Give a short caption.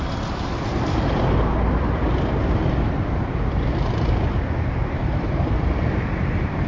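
Class 37 diesel locomotive running as it approaches and passes hauling loaded ballast wagons.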